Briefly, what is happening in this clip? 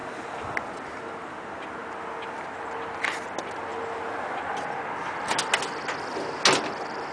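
Steel cab door of a 1942 Chevrolet military truck being opened and handled: scattered metallic clicks and knocks.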